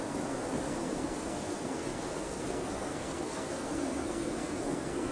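Steady wind noise: an even rushing hiss with a low hollow tone in it that swells and eases slightly.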